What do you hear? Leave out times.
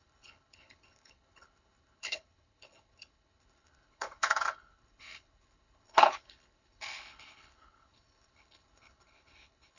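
Glass jar with a metal screw-on lid being unscrewed and handled: scattered light clicks, scrapes and clinks of metal and glass.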